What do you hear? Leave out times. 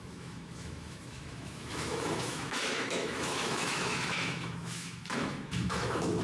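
A few dull thuds with swishing noise between them.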